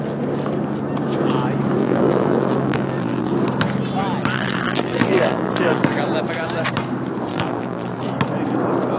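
A basketball bouncing on an outdoor asphalt court: a series of irregular sharp knocks, with players' footsteps, over a steady low hum and distant voices.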